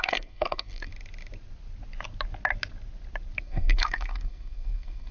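Water splashing and gurgling against a GoPro camera as it is plunged under the surface and brought back up, with a loud splash at the start, scattered sloshes and clicks, and another splash about three and a half seconds in.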